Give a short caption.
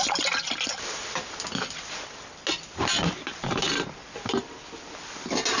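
Cups and dishes being handled.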